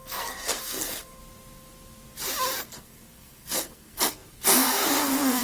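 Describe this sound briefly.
A man's breathy, hissing vocal noises: a few short puffs.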